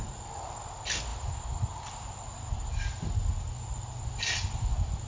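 Shovel scooping fine sand and tossing it back into a post hole, with two short sharp scrapes, one about half a second in and one near the end. Crickets trill steadily throughout.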